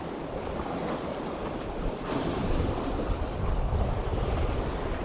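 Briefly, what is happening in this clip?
Small sea waves washing against shoreline rocks, swelling and easing in surges, with wind buffeting the microphone.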